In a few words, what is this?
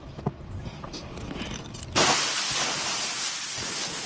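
steam cleaner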